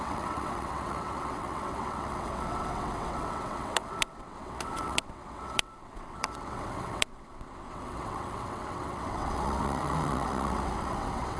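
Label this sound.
forklift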